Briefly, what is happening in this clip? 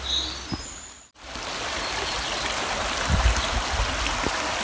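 Shallow stream running over rocks.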